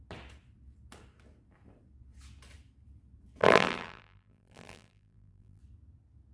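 A tai chi fan snapped open with one loud crack about three and a half seconds in, echoing briefly in the hall. A few softer sharp clicks and swishes come before and after it.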